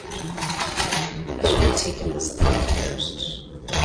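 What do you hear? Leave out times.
Glassware and dishes handled at a kitchen sink: irregular clinks, knocks and rattles of glass tumblers.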